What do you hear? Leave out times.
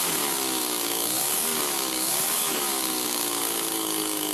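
52cc two-stroke petrol engine of a large model aircraft running on the ground and spinning its propeller.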